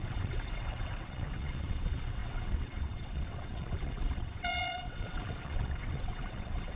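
Wind buffeting the microphone and water rushing along a small sailboat's hull under sail, with one short horn blast a little past the middle.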